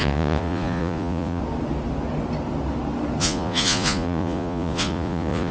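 Small sharp clicks of a folding multi-tool's hex key working a seat-post clamp bolt on a steel bicycle frame. Three quick clicks come just under half a second in, and a softer cluster of clicks follows around three and a half seconds in.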